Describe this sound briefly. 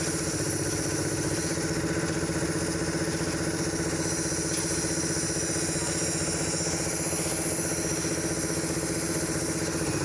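High-pressure borewell air compressor running steadily while air and muddy water blast out of the bore's discharge pipe with a constant hiss.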